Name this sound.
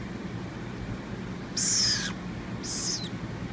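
woodpecker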